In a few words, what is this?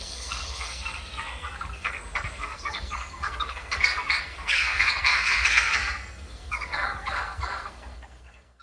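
bird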